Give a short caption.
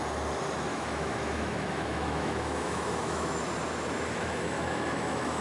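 JR Shikoku 2000-series diesel-hydraulic train pulling out.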